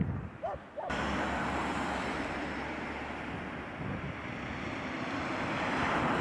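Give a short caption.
Wind buffeting the microphone.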